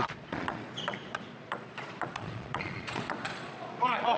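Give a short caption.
Table tennis ball struck back and forth in fast rallies: a string of sharp, irregular clicks of the ball off rubber-faced rackets and the table.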